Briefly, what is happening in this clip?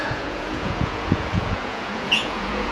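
Steady ventilation fan hum and air noise in a steel ship passageway, with footsteps and a few clicks.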